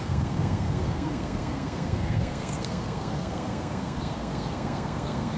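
Open-air background noise: a steady low rumble of wind on the microphone, with a few faint high bird chirps about two and a half to four and a half seconds in.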